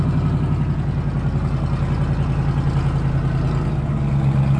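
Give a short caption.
Engine of a Beetle-bodied rock-crawling buggy running steadily under load as it crawls up a steep slickrock chute, its pitch rising and dipping a little with the throttle.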